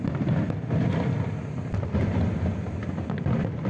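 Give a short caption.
Aerial fireworks display.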